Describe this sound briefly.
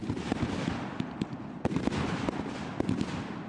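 Aerial fireworks bursting overhead. Each sharp bang fades away in a trail of small pops.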